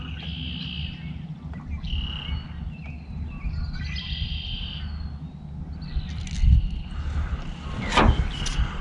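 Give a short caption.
Songbirds calling in short repeated phrases over a steady low rumble.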